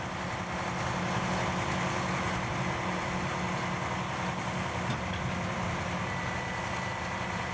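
Scania hook-lift truck's diesel engine running steadily while the hook arm pulls the tipped container down onto the truck bed. A thin high-pitched whine joins for about two seconds past the middle.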